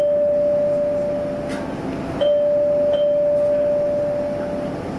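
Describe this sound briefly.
Door-closing warning tone on an MBTA Blue Line Siemens subway car.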